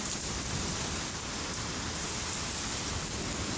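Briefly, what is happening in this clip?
Heavy rain falling steadily on a concrete driveway and lawn: a dense, even hiss that doesn't change.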